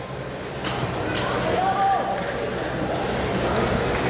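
Indistinct voices and general crowd noise in a large hall, with one voice calling out briefly about two seconds in.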